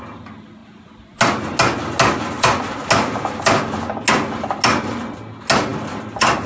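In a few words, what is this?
hammer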